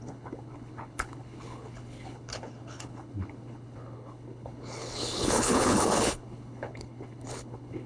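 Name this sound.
noodle slurping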